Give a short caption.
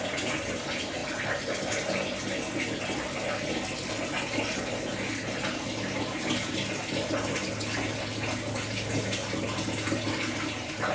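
Steady rush of running water, an even hiss that neither rises nor falls.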